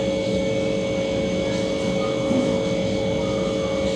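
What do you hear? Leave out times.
Steady electrical hum made of a few fixed tones, with faint strokes of a marker writing on a whiteboard.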